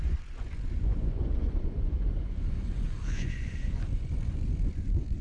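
Bicycle tyres rolling over sand and rough ground, with a jittery, bumpy rumble from the ride on the microphone. A brief high squeak comes about three seconds in.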